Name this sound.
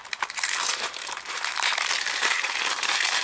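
plastic wrap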